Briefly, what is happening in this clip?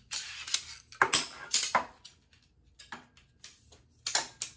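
Pole sections of a folding camping cot clicking and clattering as they are unfolded and snapped together: an irregular run of sharp clacks.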